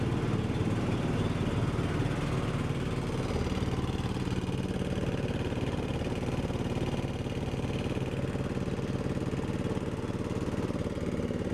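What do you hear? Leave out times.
Small single-cylinder stationary engine running steadily, belt-driving a rice huller whose pulley is turning. Its speed is being set by hand at the engine's controls.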